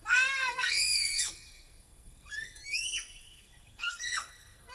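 Young children squealing and shrieking in short, very high-pitched bursts, about four in all, the loudest and longest about half a second in.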